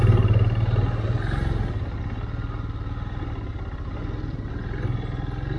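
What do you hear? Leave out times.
Motorcycle engine running steadily at low revs.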